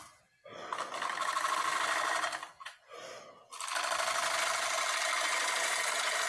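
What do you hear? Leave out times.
Bowl gouge cutting a spinning, freshly harvested cedar bowl blank on a wood lathe: a rapid, even chattering rasp of steel shearing wood.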